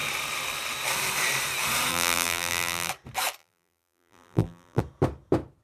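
Cordless drill on its slow setting, not on hammer, boring out a brake wheel cylinder's stripped bleed-nipple hole with an 8 mm bit: a steady whir of the bit cutting metal for about three seconds that stops suddenly, then a brief blip. About a second later come four short, sharp knocks about a third of a second apart, then a faint hiss.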